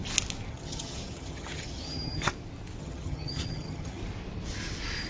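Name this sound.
bird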